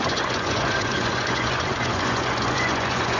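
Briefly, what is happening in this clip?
Small motorcycle engine running steadily while riding, mixed with road and wind noise.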